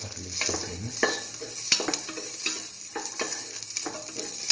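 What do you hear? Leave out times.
Oil sizzling in a pan as chopped onion, shallots and tomato are sautéed, with a stirring utensil scraping and clicking against the pan at irregular intervals.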